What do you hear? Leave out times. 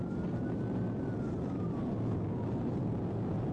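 Police cruiser at over 100 mph: steady, loud road, wind and engine noise.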